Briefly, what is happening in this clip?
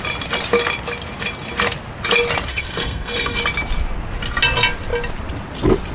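A metal can clinking against a metal pot as it is handled and tipped: a series of sharp metallic clinks, each ringing briefly at the same pitch.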